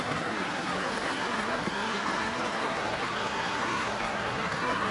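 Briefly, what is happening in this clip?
Steady outdoor street noise: a continuous, even rushing sound with no distinct events, of the kind made by traffic running.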